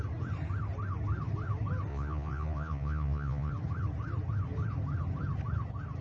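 Emergency vehicle siren on a fast yelp, sweeping up and down about three times a second over a steady low rumble. It cuts off abruptly near the end.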